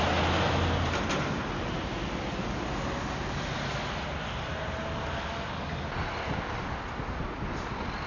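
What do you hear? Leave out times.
Heavy trucks driving past with steady engine and tyre noise.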